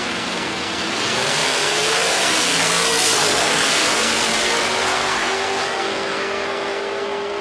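Two drag-racing cars, one a red Fox-body Ford Mustang, launching at full throttle and accelerating hard down the strip, their engine pitch climbing. The sound peaks as the Mustang passes close about three seconds in, then the engines carry on more steadily as the cars pull away.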